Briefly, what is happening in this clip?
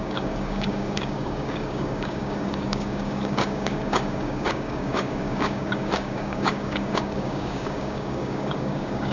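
A person eating with wooden chopsticks: chewing, and sharp clicks of the chopsticks against a ceramic plate and bowl.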